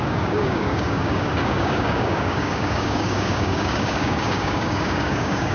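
Steady outdoor city background noise: a continuous low rumble with hiss and no distinct events.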